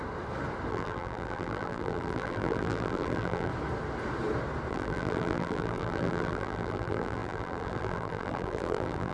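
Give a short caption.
E129 series electric train running at speed, heard from the front of the train: a steady running rumble of wheels on rail with a light clickety-clack.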